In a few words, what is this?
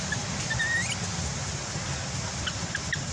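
animal chirp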